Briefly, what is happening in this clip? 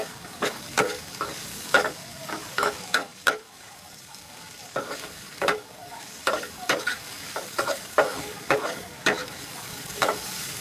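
Okra stir-frying in a frying pan.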